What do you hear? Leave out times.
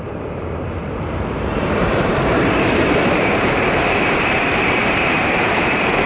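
Hokuriku Shinkansen E7/W7-series train passing on a viaduct.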